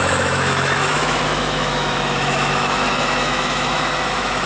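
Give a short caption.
Deutz-Fahr 50 HP tractor's diesel engine working steadily while pulling a tine cultivator through the soil.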